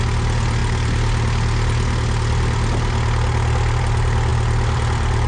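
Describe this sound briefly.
Cessna 172's piston engine and propeller running at low taxi power.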